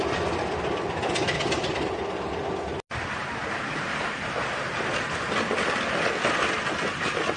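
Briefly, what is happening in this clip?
Train running on the track.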